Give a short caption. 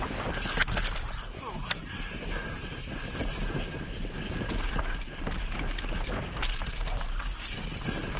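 Mountain bike ridden fast down dirt singletrack, heard from a camera on the rider: wind rushing over the microphone, tyres rolling on dirt and leaf litter, and the bike rattling over bumps.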